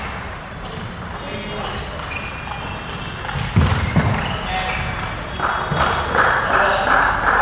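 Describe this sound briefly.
Table tennis ball clicking off bats and the table during a rally, over the steady murmur of voices in a large hall.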